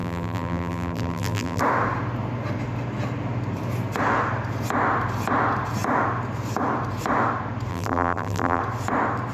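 Chef's knife slicing through raw carrots onto a cutting board: a run of short crunchy chops, about two a second, over a steady low hum.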